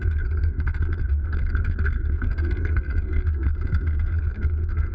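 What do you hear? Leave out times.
Steady rumble of a downhill mountain bike rolling over snow, with tyre noise and frame vibration picked up through the bike-mounted camera, and scattered short knocks from bumps.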